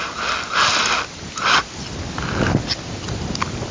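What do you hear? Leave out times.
Sharp clicks and knocks as a drill bit, a cut-down plastic pencil tube and a cordless drill are handled.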